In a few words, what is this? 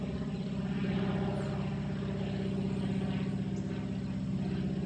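propeller aircraft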